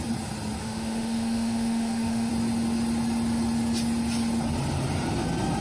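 New Way rear-loader garbage truck idling with a steady hum, two sharp clicks about three and a half seconds in, then the engine picking up with a rising whine as the truck pulls away near the end.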